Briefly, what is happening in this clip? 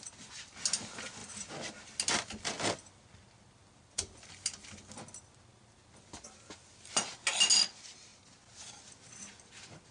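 Small metallic clinks and scrapes from hand work at a drain plug under a car, with a shop towel rubbing. Scattered single clicks.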